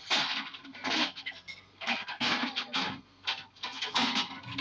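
JCB backhoe loader's bucket working through broken brick rubble: bricks clattering and scraping in a run of irregular crashes, over the steady low hum of the diesel engine.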